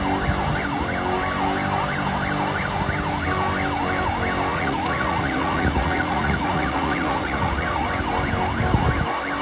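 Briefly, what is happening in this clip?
A 2006 Ford Crown Victoria's 4.6-litre V8 held at high revs in a burnout, rear tyres spinning on the gravel, with a siren yelping over it in quick rising-and-falling sweeps.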